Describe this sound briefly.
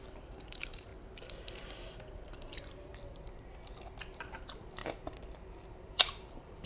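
Close-miked chewing and wet mouth clicks of a person eating rice and curry with her hand, with occasional crunches.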